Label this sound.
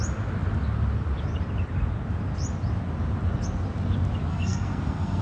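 bird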